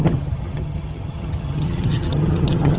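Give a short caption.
Inside a moving car on a wet road.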